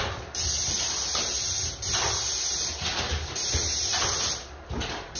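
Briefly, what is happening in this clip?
Airless paint spray gun hissing in repeated bursts as the trigger is pulled and released.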